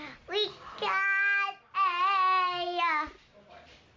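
A young girl's voice singing two long held notes, the second longer with a slight wobble, after a short call.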